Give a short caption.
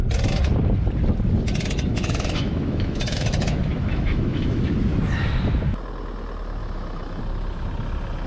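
Toyota HiLux ute running as it hauls a boat trailer out of shallow sea water onto sand.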